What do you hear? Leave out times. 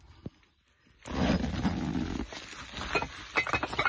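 Handling noise as an insulated cooler bag is packed: rustling and scraping of the bag.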